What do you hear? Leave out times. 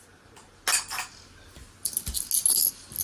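Pieces of metal costume jewelry lightly clinking and jingling as they are handled and set down, with a few scattered sharp clicks.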